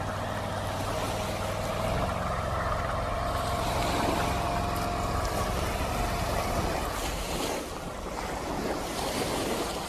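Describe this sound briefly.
Amphibious eight-wheeled ATV running through shallow sea water, its engine a steady hum under splashing water and waves, with wind on the microphone.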